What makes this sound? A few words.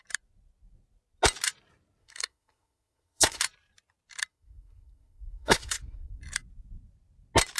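BB pistol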